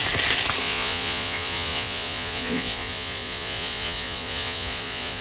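Rohu fish steaks sizzling steadily as they shallow-fry in hot oil in a pan. A single sharp knock comes near the end.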